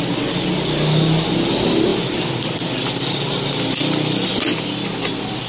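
Scissors cutting packing tape on a cardboard parcel, with hands rubbing and handling the box. A few light clicks follow, then a sharp crack about four and a half seconds in as the tape is pulled away from the cardboard.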